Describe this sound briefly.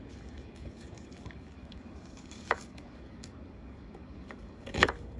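Kitchen knife chopping an onion on a wooden cutting board.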